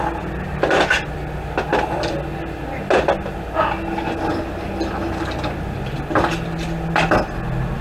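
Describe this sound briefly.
Small DVD-drive motors set down and tossed onto a stainless steel scale platter.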